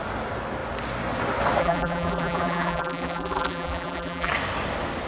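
Street traffic noise: a passing vehicle's tyre and engine sound swelling and fading about two seconds in, over a steady street hum, with a few faint knocks later.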